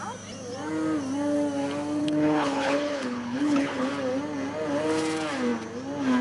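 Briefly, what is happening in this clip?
Small quadcopter drone's motors and propellers buzzing in flight, the pitch rising and falling over and over as the throttle changes.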